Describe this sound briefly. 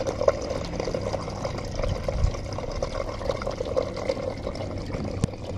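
A steady sound of running or splashing water, with a few faint short high chirps over it.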